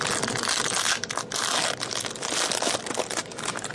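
Clear plastic wrapper of a trading-card pack crinkling and tearing as it is ripped open by hand. The crackling thins out near the end.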